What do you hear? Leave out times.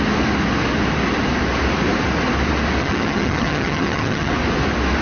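Steady hiss of rain, with a low steady hum beneath it.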